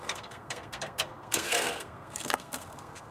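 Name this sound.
cordless drill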